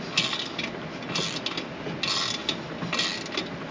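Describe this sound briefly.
Small hand ratchet driving a 5 mm Allen bit, its pawl clicking with each back-swing as it tightens a bolt.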